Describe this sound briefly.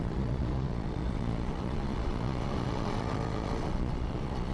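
Aprilia Tuono V4 1100's V4 engine running under way over a steady rush of wind.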